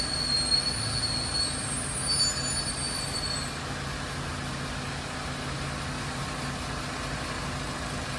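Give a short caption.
Loud, heavy low rumbling for the first two-thirds, dropping suddenly to the steady idle of a small Hokuriku Juki Kogyo narrow-gauge diesel locomotive. A few brief high chirps come just after the drop.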